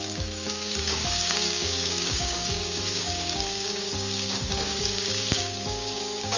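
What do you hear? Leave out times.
Chopped onion, and later tomato, frying in hot mustard oil in a steel kadai: a steady sizzle, with a spatula stirring and clinking sharply against the pan a few times.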